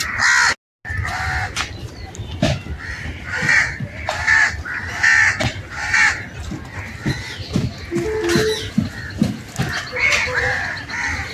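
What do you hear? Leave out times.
Crows cawing over and over, call after call with short pauses between them; the sound cuts out abruptly a few times.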